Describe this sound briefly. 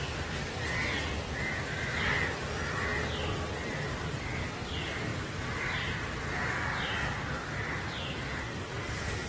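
Crows cawing faintly.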